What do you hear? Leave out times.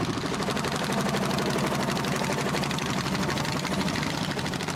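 Landini hot-bulb tractors running under load while plowing, their single-cylinder two-stroke engines giving a steady, rapid thudding beat.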